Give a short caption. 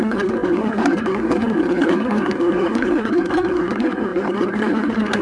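Steady, loud rush of wind and tyre noise on the action camera's microphone as a mountain bike rolls along asphalt.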